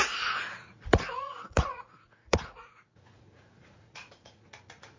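Phone being handled and set down on a hard surface: a rubbing rustle, then three sharp knocks, followed by faint light taps.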